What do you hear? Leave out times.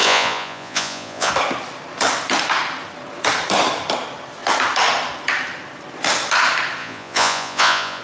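Air hockey puck being struck by plastic mallets and hitting the table rails.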